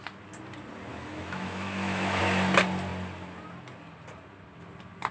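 A motor vehicle passing by: its engine sound swells to a peak about two and a half seconds in, then fades by four seconds. Sharp clicks, the loudest at the peak and another about five seconds in.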